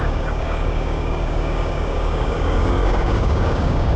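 Motorcycle engine running while riding, with a low rumble of road and wind noise, growing slightly louder.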